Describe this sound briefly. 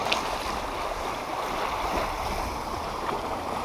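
Sea waves washing against a rocky shoreline, a steady wash over a low rumble that slowly grows louder.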